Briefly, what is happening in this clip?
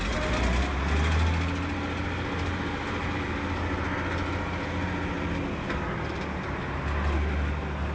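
Chamberlain 354 tractor engine running under way, heard from inside the cab as a steady low drone.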